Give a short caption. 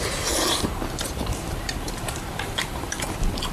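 Close-up eating sounds of chicken adobo eaten by hand: biting and chewing chicken, with many sharp mouth clicks and smacks.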